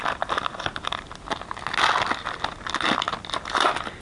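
Trading card pack wrapper being torn open and crinkled by hand: irregular crackling, louder about two seconds in and again near the end.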